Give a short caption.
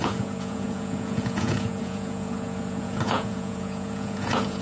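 Kitchen knife slicing fresh ginger on a plastic cutting board: a few sharp, irregular taps as the blade meets the board.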